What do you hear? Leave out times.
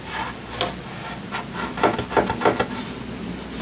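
Hand sanding of a plastic model aircraft's fuselage.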